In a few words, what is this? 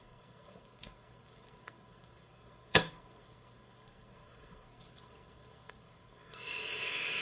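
fork and vape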